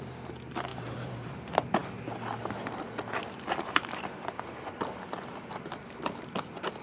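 Sealed cardboard trading-card hobby boxes being handled and set in a stack on a table: a scatter of light knocks and taps, the sharpest right at the start and about one and a half seconds in.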